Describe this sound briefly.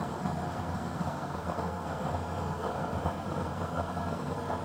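Waste-oil burner stove running with a blue flame: a steady, even rushing noise of the blower-fed flame and its fan, unchanging throughout.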